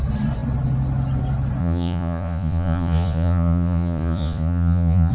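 Newborn puppies give a few faint, short, high squeaks over a steady low hum.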